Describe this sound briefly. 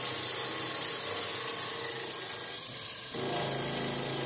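Machine spindle boring out the lifter bores of a Volvo cylinder head, running steadily under a stream of splashing coolant.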